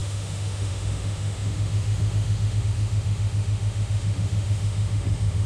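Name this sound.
frying pan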